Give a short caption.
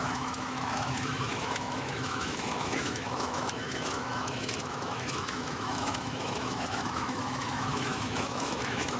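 Harbor Freight Portland 12-amp electric 3-in-1 blower vacuum mulcher running steadily in vacuum mode, a constant motor and impeller drone. Wet leaves crackle as they are sucked up the tube and chopped by the mulching impeller.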